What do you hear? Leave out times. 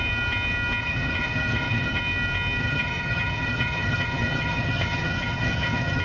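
Railroad grade-crossing warning bell ringing continuously with a steady tone. Under it, the low rumble of an approaching Union Pacific freight train's diesel locomotive slowly grows louder.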